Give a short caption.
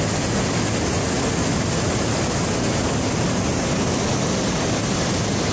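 Rushing whitewater of a rocky river's rapids and small cascades: a loud, steady, unbroken rush of water.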